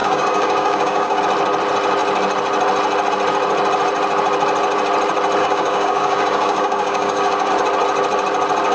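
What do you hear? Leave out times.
Small bench lathe running steadily, its spindle and gear train giving a constant whine, while it takes a slow-feed finishing cut across the face of a steam-cylinder cover casting.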